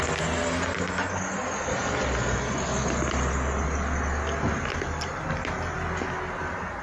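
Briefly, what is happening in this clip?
A motor vehicle's engine running.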